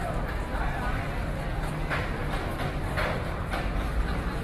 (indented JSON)
{
  "title": "Chiang Kai-Shek Memorial Hall Station, Taipei - MRT entrance",
  "date": "2013-05-24 21:31:00",
  "description": "MRT entrance, Sony PCM D50 + Soundman OKM II",
  "latitude": "25.04",
  "longitude": "121.52",
  "altitude": "9",
  "timezone": "Asia/Taipei"
}